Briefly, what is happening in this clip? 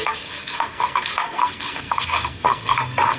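Stone muller on a shil-pata grinding slab crushing ginger and garlic: a few sharp knocks as the cloves are pounded.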